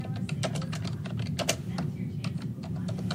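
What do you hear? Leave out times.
Computer keyboard being typed on, with irregular clusters of key clicks over a steady low electrical hum.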